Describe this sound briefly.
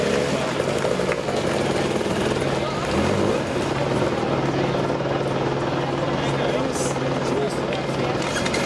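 Dirt bike engine running at a steady note, under a crowd's voices and shouts.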